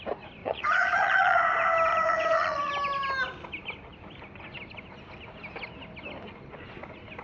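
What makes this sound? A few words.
rooster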